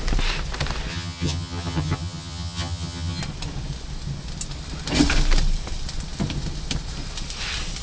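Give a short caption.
Scattered small clicks and crackles of cooking at a metal wood stove, with the sizzle of meat on a skewer and a few louder knocks of handling.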